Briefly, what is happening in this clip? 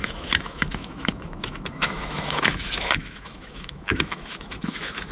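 Hands refitting a part on an ATV handlebar: irregular clicks, taps and light scrapes of parts being handled.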